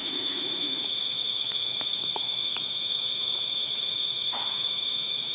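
A steady, high-pitched insect trill, with a few faint clicks.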